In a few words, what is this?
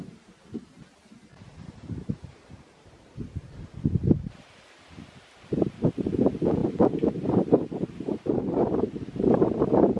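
wind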